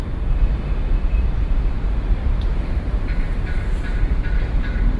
Taichung Station - Next to the station
Station broadcast messages, Railway Construction, Birdsong, Zoom H4n + Soundman OKM II
Dong District, Taichung City, Taiwan